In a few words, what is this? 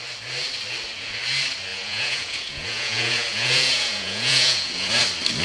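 dirt bike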